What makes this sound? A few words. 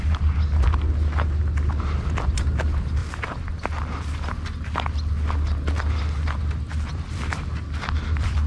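footsteps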